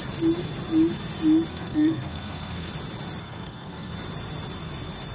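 Coucal giving a run of about six deep hoots, roughly two a second, each a little lower than the one before, ending about halfway through. Behind it insects keep up a steady high-pitched drone, the loudest sound throughout.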